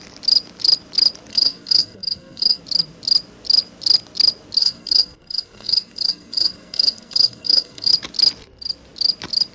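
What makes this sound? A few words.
cricket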